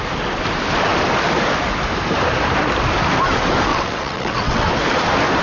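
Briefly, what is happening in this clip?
Sea surf washing onto the beach.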